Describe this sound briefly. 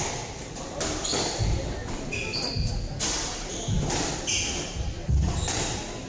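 Squash rally: the ball cracks off rackets and thuds against the court walls in an irregular run of sharp hits, with short squeaks from court shoes on the wooden floor between them.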